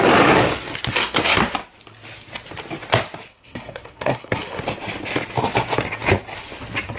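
Scissors slitting the packing tape along a cardboard box seam, a loud tearing rasp about half a second in. This is followed by cardboard flaps being pulled open and packaged items inside rustling and knocking, with a couple of sharp clicks.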